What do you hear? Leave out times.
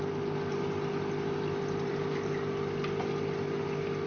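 Aquarium aeration.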